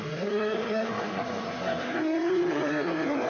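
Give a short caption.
Onboard sound of a 1990 Footwork Arrows A11 Formula 1 car's Cosworth DFR V8.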